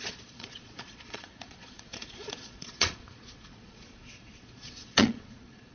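A stack of 2022 Bowman baseball cards being flipped through by hand: quiet sliding and flicking of card stock, with two louder clicks or knocks, one about two and a half seconds in and one near the end.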